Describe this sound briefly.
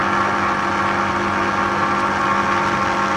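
Modified GEX Multi Auto Cleaner, a motorised aquarium gravel cleaner, running: a steady pump-motor hum with the rush of water drawn up through its suction tube. The tone and level shift several times as the cleaner is worked in the tank, with a few faint clicks.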